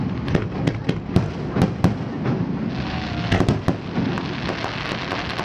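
Aerial fireworks display: a rapid, unbroken run of sharp bangs and pops from bursting shells over dense crackling, with a tight cluster of bangs a little past the middle.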